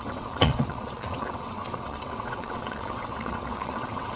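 Chicken and chickpea curry boiling hard in a metal pot on a high gas flame, its bubbles popping steadily in many small pops. A single sharp knock comes about half a second in.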